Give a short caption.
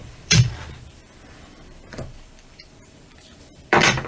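Casino chips clacking against each other in a handful of separate sharp clicks.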